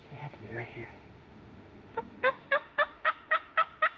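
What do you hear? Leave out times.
Hunter's mouth call imitating a wild turkey.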